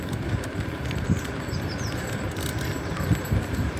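Wind rumbling on the microphone of a camera riding on a moving bicycle, with light rattles and clicks from the bike.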